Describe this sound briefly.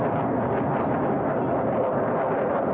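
Fighter jet engine noise from an aircraft flying a display pass, loud and steady throughout.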